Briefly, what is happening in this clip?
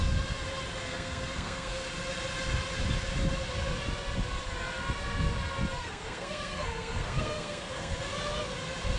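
FPV quadcopter hovering in GPS position hold, its motors and propellers giving a steady whine.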